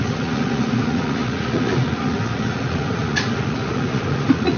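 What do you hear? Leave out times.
Steady low hum of a kitchen range hood fan over a gas stove, with a few sharp clinks of pans or dishes.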